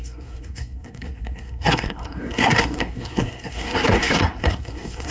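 Trading cards and rigid plastic toploaders being handled on a table: a few scattered clicks and taps from about one and a half seconds in, after a quiet start.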